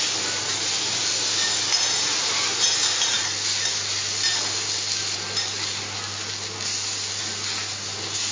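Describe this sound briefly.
Salmon fillets sizzling on a hot steel teppanyaki griddle, a steady hiss over a low hum. Later on come a few sharp clinks of a metal spoon against small stainless steel sauce cups on the plate.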